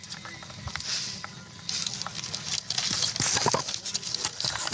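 Irregular clicks, taps and light rustling, growing busier and louder over the second half.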